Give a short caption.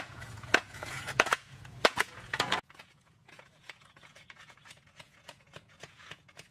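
Machete chopping bamboo: a long run of sharp chops that come faster and faster.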